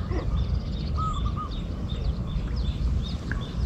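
Small birds chirping over and over in the background, with a quick three-note call about a second in, over a steady low rumble; a short sharp knock near the end.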